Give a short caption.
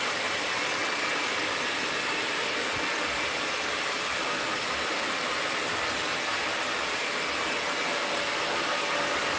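Hand-held hair dryer running steadily while blow-drying hair, a continuous even rush of air.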